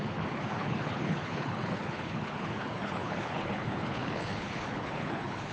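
Strong storm wind blowing steadily through the trees, a continuous even rush with no distinct pitch.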